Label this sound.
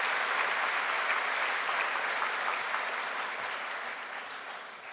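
applause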